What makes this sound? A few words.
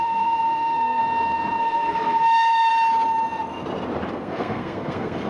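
train whistle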